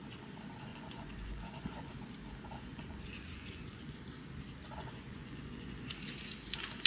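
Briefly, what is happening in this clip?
Pencil writing on a small scrap of paper: a faint, soft scratching.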